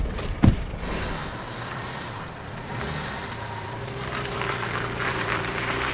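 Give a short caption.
Toyota compact MPV's engine started after a brief crank.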